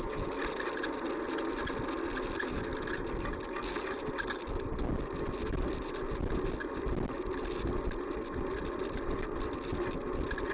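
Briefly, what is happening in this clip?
Wind buffeting and road rumble on a bicycle-mounted camera while riding, with car engines running close behind.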